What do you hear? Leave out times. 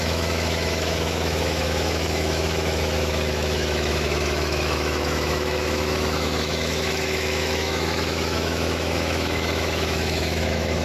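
Sonalika DI 750 III tractor's diesel engine running steadily under heavy load, pulling a disc harrow through soft soil.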